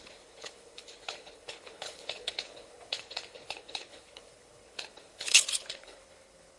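Light scattered crackling and clicking of leaves and twigs brushing against a helmet-mounted camera in dense bushes, with a louder sharp crackle a little before five and a half seconds in.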